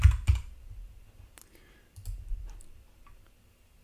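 Typing on a computer keyboard with mouse clicks: a few scattered, light keystrokes and clicks, after a louder low thump and cluster of clicks at the very start.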